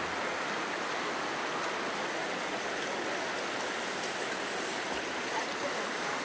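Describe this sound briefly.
The shallow Virgin River flowing steadily over rocks and cobbles.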